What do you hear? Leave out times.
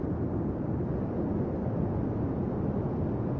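Steady rushing roar of Niagara Falls' falling water, an even, unbroken noise with no rise or fall.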